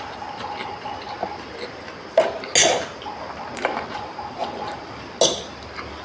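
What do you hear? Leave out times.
Forks clinking and scraping against plates while noodles are eaten: a few sharp clinks.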